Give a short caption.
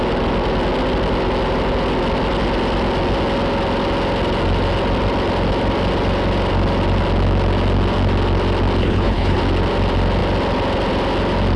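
Motorcycle engine running steadily at cruising speed, loud and unchanging, with a steady rush of wind and road noise.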